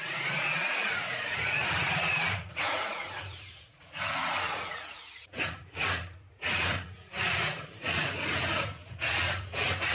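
Electric drill boring into a metal pipe held in a vise. Its motor whine rises and falls in pitch: one long run of about three seconds, then a string of short bursts through the second half as the trigger is pulsed.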